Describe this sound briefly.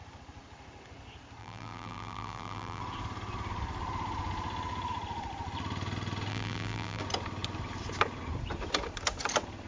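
Vehicle engines on a road.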